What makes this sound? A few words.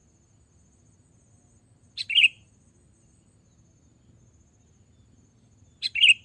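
bulbul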